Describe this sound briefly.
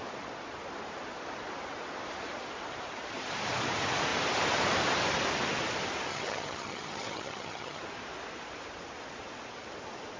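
Surf washing onto a sandy beach.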